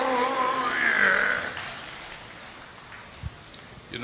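A man's voice through the stage PA holds one long drawn-out vowel that trails off about one and a half seconds in. After that there is only faint open-air background, with a single low thump near the end.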